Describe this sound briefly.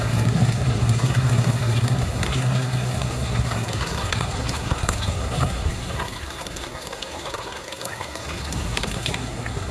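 Water pouring in a thin stream from a flood-damaged Yamaha R6's engine crankcase into a metal drain pan: floodwater being drained off before the oil drain plug is pulled.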